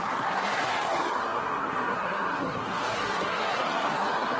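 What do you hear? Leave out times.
Road traffic on a bridge: city buses and cars passing one after another.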